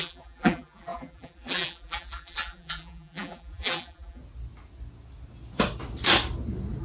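Ratchet-head torque wrench clicking while intake manifold bolts are tightened: a run of sharp, irregular metal clicks, the loudest about six seconds in. A low hum rises near the end.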